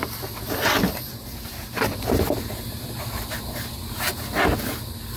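Two car alternators, one new and one old, being handled with gloved hands: a few short, light knocks and scrapes, scattered through, the loudest near the end.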